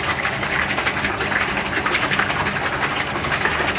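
Thick sauce sloshing in a plastic squeeze bottle that is shaken hard by hand to mix it: a rapid, even run of sloshing strokes with no break.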